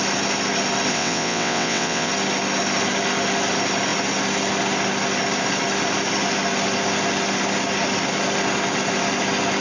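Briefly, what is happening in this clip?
A worn, old metal lathe running while an insert turning tool takes a light cut on a steel shaft. A loud, steady machining noise with several fixed tones, unbroken throughout.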